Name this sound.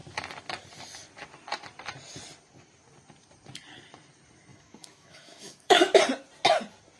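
cough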